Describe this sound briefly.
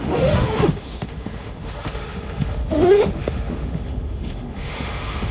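Strong wind buffeting a small pop-up ice-fishing tent: the fabric walls flap and shake over a low wind rumble.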